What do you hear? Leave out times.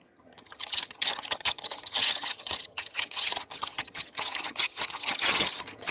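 Plastic wrapping on a pack of trading cards being crinkled and torn open: a few soft handling sounds.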